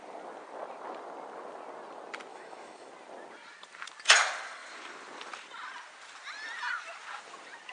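A single loud, sharp crack about four and a half seconds in as the pitched softball reaches home plate, over steady outdoor background noise. Players' voices call out near the end.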